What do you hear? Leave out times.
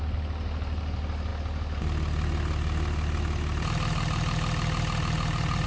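Dodge Ram 2500's 5.9 L Cummins turbo-diesel inline-six idling steadily.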